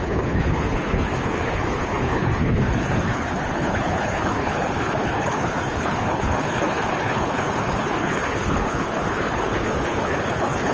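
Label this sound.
wind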